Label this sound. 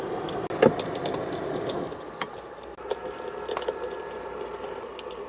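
cooking gear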